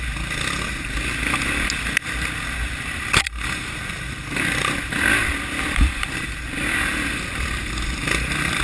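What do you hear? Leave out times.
Dirt bike engine revving up and down as it rides a rough wooded trail, heard close from a camera mounted on the bike. Sharp knocks from the bike jolting over the ground come through now and then.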